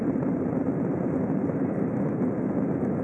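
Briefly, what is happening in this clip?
Airbus A321 jet engines running, heard inside the cabin over the wing as a steady, even drone while the airliner moves on the ground before lift-off.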